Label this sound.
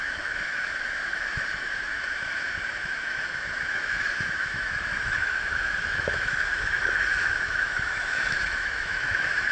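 river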